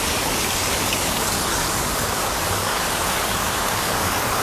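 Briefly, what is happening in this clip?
Heavy rain pouring onto standing floodwater, a dense steady hiss.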